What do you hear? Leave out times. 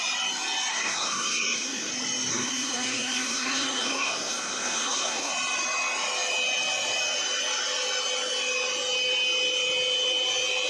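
Handheld electric air blower running continuously, a steady rush of air with a constant motor whine, used to dry a dog's wet coat.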